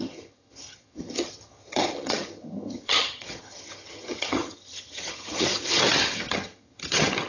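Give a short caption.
A cardboard shipping box being opened by hand: scraping, tearing and rustling of cardboard and packing tape in short irregular bursts with pauses.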